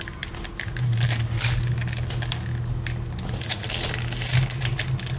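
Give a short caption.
Clear plastic and cellophane packaging crinkling and rustling as it is unwrapped and handled, in a dense run of irregular crackles.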